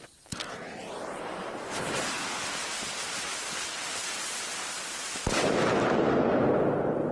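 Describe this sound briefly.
El Gato Mascleta Manual firecracker.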